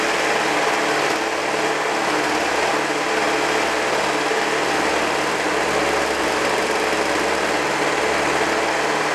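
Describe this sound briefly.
Toro S-200 snowblower's small two-stroke engine running steadily at a fast, even speed on fresh fuel mix after sitting unused for years. The owner takes the smooth running to mean the only trouble was old dirty fuel.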